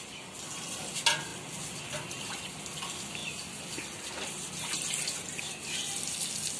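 Water sloshing and splashing as a small bowl is dipped into a steel tub of water and poured out, with one sharp tap about a second in.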